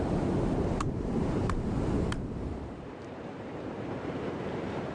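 Ocean surf washing against rocks, with wind buffeting the microphone. Three sharp clicks come in quick succession between about one and two and a half seconds in.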